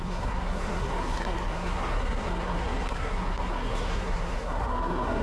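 Generator running with a steady hum over a low rumble. About four and a half seconds in, the hum fades under a louder rushing noise that swells up.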